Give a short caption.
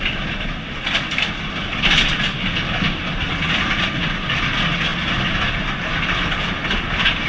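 Underground mine tour train running through a rock tunnel, heard from on board: a steady running noise from the cars on the track.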